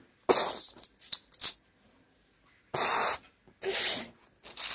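A child making hissing mouth noises in about five short bursts, like play gunfire or explosions for toy soldiers, with a couple of small clicks between them.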